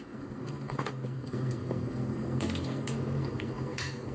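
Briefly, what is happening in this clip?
Kitchen clatter: scattered light clinks and knocks of utensils and dishes being handled, about half a dozen short strikes over a low steady hum.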